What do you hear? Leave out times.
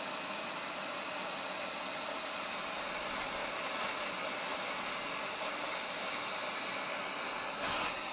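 Pipe-bodied gas blowtorch with air holes burning steadily, a constant rushing noise from the flame as it heats steel to a glow.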